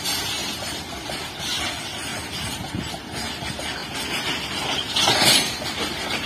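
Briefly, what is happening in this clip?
Indian Railways freight train of open-top wagons rolling past.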